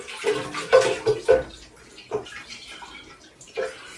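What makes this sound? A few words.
water tap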